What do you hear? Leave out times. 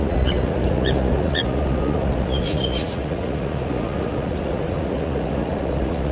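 Outdoor bush ambience at a waterhole: fine, fast insect ticking high up over a steady low hum.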